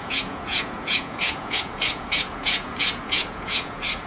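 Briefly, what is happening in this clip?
400-grit sandpaper rubbed back and forth along the edge of a leather strip, sanding down the dried first coat of edge paint to level it with the leather before the next coat.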